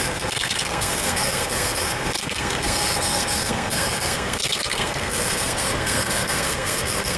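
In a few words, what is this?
spray can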